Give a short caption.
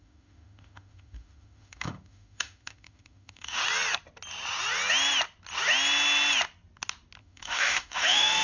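INGCO cordless impact driver run with no load, powered through temporary wires from a 12 V INGCO battery pack.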